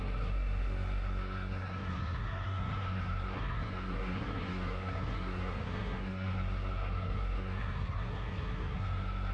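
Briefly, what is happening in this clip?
Tractor engine running steadily while driving a brush hog (rotary brush cutter) through woodland brush, with a steady whine above the engine note.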